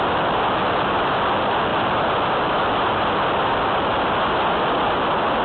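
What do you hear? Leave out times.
Loud, steady rushing noise of airflow and motor picked up by a camera mounted on a radio-controlled model airplane as it takes off and climbs, with no distinct engine note.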